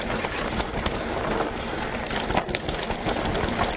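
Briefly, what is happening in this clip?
Mountain bike riding down a dirt forest trail: a steady rush of tyre and wind noise with frequent small knocks and rattles as the knobbly tyres and bike go over bumps.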